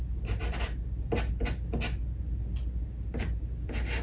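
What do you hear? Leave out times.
Soft pastel stick being dabbed and stroked over paper in many short, scratchy strokes.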